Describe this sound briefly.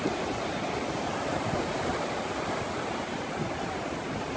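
Ocean surf breaking and washing ashore in a steady, unbroken rush of water noise.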